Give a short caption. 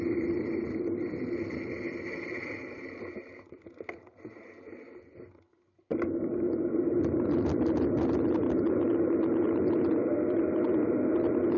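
Wind rushing over the microphone of a camera on a bicycle speeding downhill, a steady loud roar of air.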